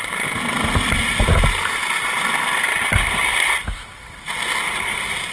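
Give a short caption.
Scuba diver breathing through a regulator underwater: long, even inhalations alternating with bursts of exhaled bubbles that gurgle and knock past the camera.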